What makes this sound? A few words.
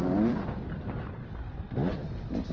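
motorcycle engine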